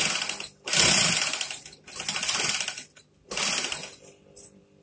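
Industrial flatbed sewing machine stitching fabric in four short runs of about a second each, a rapid clatter of the needle, then two brief blips as the operator taps the pedal near the end.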